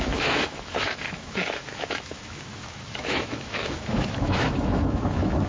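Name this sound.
rain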